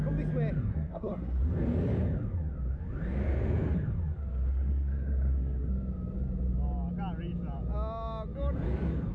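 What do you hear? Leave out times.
Engine of a small car-shaped speedboat running fast across the sea.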